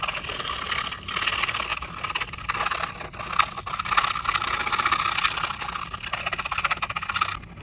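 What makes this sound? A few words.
scraping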